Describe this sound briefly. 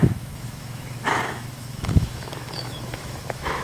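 Horse cantering in a sand arena.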